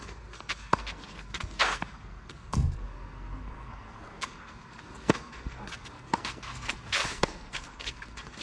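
Tennis ball being struck by rackets and bouncing on the court, a sharp knock about every second, with a few short scuffs of shoes on the court surface.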